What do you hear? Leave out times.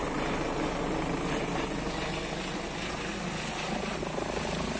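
Eurocopter EC135 helicopter flying low overhead and descending to land: a loud, steady rotor and turbine noise whose pitch shifts slowly as it passes and turns.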